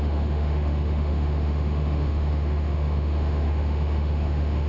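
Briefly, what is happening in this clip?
Light aircraft's engine and propeller in cruise flight, heard inside the cabin as a steady, loud drone.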